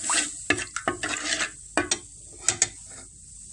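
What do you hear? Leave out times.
Plastic spoon stirring a milk and powdered-milk mixture in an aluminium pot.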